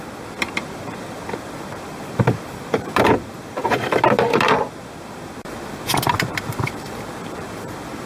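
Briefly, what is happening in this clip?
Small metal hand tools clicking, rattling and scraping against the plastic cabin-filter housing and dashboard trim, in many short irregular clicks.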